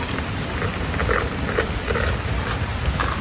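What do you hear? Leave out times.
Baby monkeys scuffling in a wire cage.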